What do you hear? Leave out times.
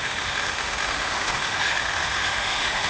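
Wrenn 00 gauge model GWR Castle class locomotive pulling six coaches: its electric motor whirs and its wheels clatter fast over the track and points.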